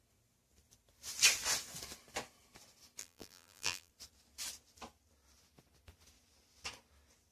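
Paint spray gun hissing in bursts as a coat of primer is sprayed: a longer burst about a second in, then several short ones.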